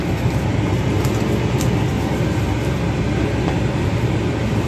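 Steady low background rumble, with a couple of faint light clicks of a steel spoon against a ceramic plate as ghee is spread over a besan roti.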